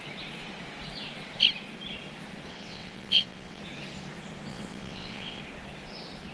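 Wild birds calling in woodland: two short, sharp chip notes about a second and a half apart, over fainter chirps and brief whistles.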